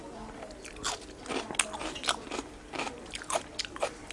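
Eating sounds of rice and curry eaten by hand: irregular crunchy clicks and smacks, several a second.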